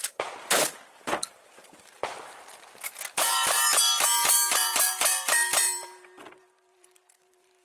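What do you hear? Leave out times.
Cowboy action shooting.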